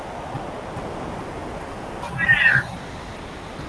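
A short, high-pitched cry, curving up and back down in pitch and lasting about half a second, about two and a half seconds in, over a faint steady hiss.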